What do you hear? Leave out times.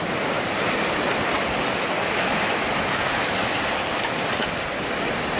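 Rough sea water churning and breaking in the harbour channel, with wind on the microphone.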